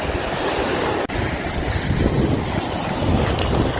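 Wind buffeting the microphone over the steady wash of sea surf on a pebble shore, with a momentary dropout about a third of the way in.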